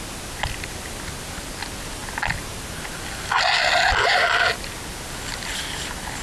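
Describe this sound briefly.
Knocks and clicks picked up through the housing of an underwater camera on a fishing line during a lure retrieve.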